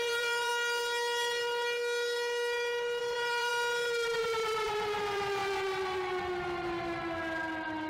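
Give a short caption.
Civil defense siren wailing loudly in slow cycles.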